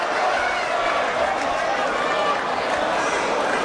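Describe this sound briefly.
Crowd of spectators shouting and cheering in a hall during a kickboxing bout, many voices overlapping, steady throughout.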